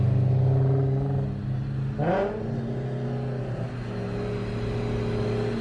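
Two cars running hard side by side at speed, their engines and exhausts at steady high revs. A brief rising sweep comes about one and a half seconds in.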